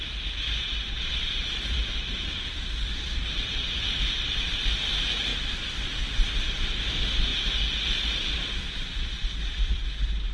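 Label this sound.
skis on snow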